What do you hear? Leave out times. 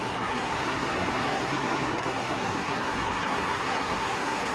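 Road traffic: vehicle engines running and passing.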